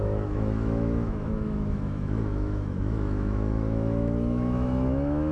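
Motorcycle engine running under way, heard from on the bike, its pitch climbing slowly as it pulls, with a few brief dips in revs and a drop and pick-up near the end.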